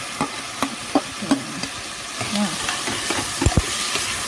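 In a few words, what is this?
frying pan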